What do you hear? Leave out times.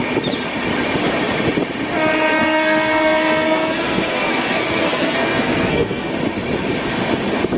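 Moving train of LHB coaches with a continuous rumble and rattle of wheels on track.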